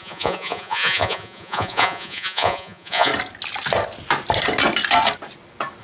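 Dishes and cutlery clattering: plates, pots and utensils knocked and set down in quick irregular strokes, stopping about five and a half seconds in.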